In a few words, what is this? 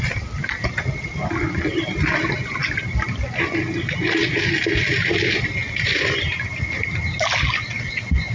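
water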